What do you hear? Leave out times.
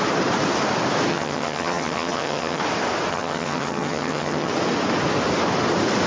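Ocean surf.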